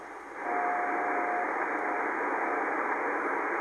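A shortwave receiver in CW mode plays band hiss that comes up about half a second in, then the steady Morse tone of the NCDXF/IARU beacon from South Africa (ZS6DN) on 28.200 MHz. The tone is one strong dash about a second long, followed by two fainter, shorter dashes fading into the hiss. These are the beacon's long carrier dashes sent at stepped-down transmit power.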